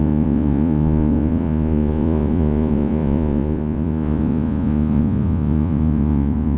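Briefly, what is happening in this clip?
Super Late Model dirt race car's V8 engine heard from inside the cockpit, running at low speed with its pitch gently rising and falling as the throttle comes on and off.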